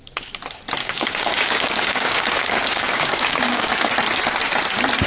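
Audience applauding, many hands clapping, starting about half a second in and holding steady.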